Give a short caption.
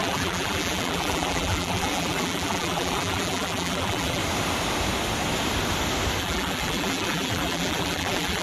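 Steady rushing of river water, an even wash of noise that holds level without a break.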